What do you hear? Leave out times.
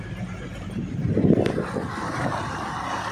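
Motor vehicle engine and road noise heard from inside a moving vehicle on a wet road.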